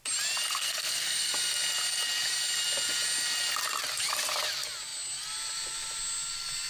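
Electric drill with a mixing paddle starting up suddenly and running at speed, stirring freshly combined two-part expanding foam in a plastic cup. Its whine holds steady, with a brief rattle of the paddle around three and a half seconds in, and then drops a little in pitch.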